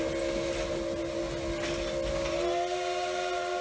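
Steam locomotive's chime whistle blown in one long blast of several notes sounding together. It rises a little in pitch about two-thirds of the way through, then cuts off sharply, over the rumble of the moving train.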